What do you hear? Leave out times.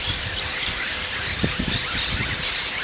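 Wild birds chirping and calling in the background: many short, high chirps throughout, over a thin, steady high tone.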